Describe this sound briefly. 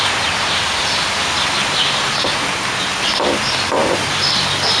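Steady hiss of light rain with a few short sharp taps and high chirps.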